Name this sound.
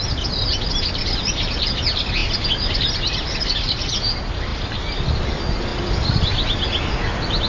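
bird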